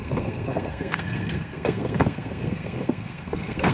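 Wind rumbling on the microphone, with faint scattered knocks and a sharp click near the end.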